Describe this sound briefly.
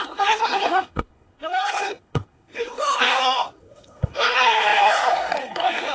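Hands striking a volleyball.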